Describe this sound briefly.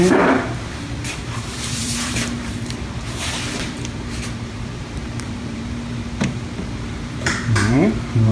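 A Tesla charging connector being handled and pushed into the car's charge port, with a few sharp clicks and knocks.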